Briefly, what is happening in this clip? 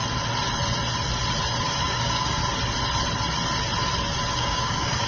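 Red electric fan running: a steady hum with a faint constant whine and the rush of moving air, unchanging throughout.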